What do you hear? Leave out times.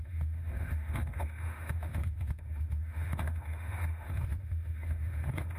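Rowing double scull under way: oar blades splashing and water rushing past the hull.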